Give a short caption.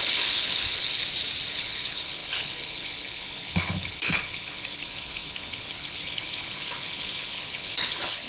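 Wet blended spice paste dropped into hot oil in a metal wok: a loud sizzle that starts suddenly and slowly dies down as the paste begins to sauté. A spatula stirring the paste knocks and scrapes against the wok a few times.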